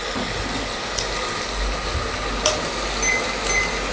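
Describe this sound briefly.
Tomato wedges frying in oil in a glass pot over high heat, sizzling faintly with a few soft pops.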